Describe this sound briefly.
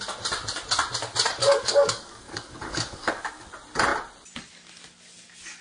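A dog whimpering and yelping briefly amid quick taps and clicks.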